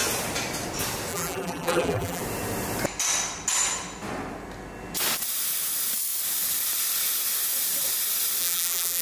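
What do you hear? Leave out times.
3D Pro tube laser cutting machine cutting a metal tube.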